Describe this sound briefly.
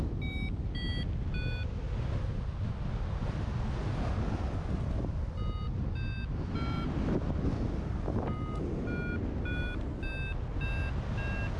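Paragliding variometer beeping in quick short tones that step up and down in pitch, with a few pauses: the signal of the glider climbing in lift. Under the beeps, wind rushes on the microphone.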